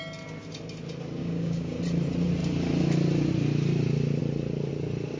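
A motor vehicle passing on the highway, its engine growing louder for a few seconds and then fading.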